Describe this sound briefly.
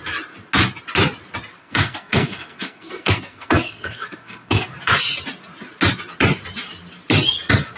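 Leather football being passed against a wall with alternating left and right foot and rebounding.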